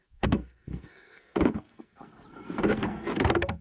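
Plastic buckets and their lid being handled: a few separate knocks, then a longer stretch of clattering from about two and a half seconds in.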